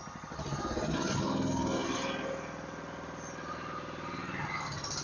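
Small 200 cc stationary petrol engine running a loaded ribbon feed mixer through a belt and gearbox. It is throttled up about half a second in, eases back to a steady run, and near the end a fast rhythmic pulsing with a hiss comes in.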